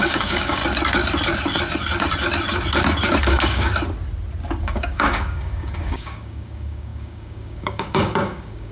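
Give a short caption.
Wire whisk stirring and scraping around a stainless steel saucepan of thickening pastry cream.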